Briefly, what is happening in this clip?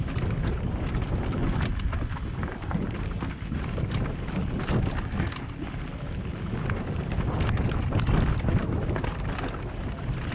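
Mountain bike riding fast down a rocky dirt trail: a steady rumble of tyres on gravel and wind on the camera microphone, with frequent knocks and rattles as the wheels hit stones.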